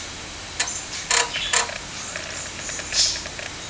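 TRS-80 Color Computer floppy disk drive clicking while loading Coco Max II: three sharp, irregular clicks in the first two seconds, then a softer scrape near the end, over a faint steady hum.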